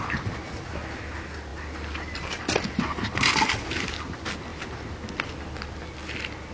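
A dog moving about and playing on grass, with scattered light patters and rustles and a brief hissing burst about three and a half seconds in.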